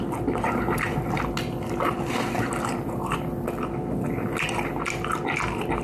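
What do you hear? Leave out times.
A person biting into and chewing crispy glazed Korean-style fried chicken wings, with scattered short crunches and wet mouth clicks, over a faint steady hum.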